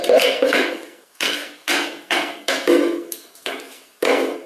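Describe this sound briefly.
Metal spoon scraping and knocking wet blended paste out of a plastic bowl.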